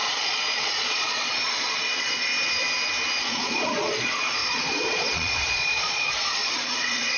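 Build Skill high-speed handheld electric blower running steadily: a rush of air with a high, even whine from its motor and fan.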